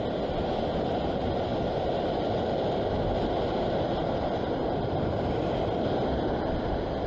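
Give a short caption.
Steady low rushing noise of sea surf and wind against the microphone, swelling and easing slowly.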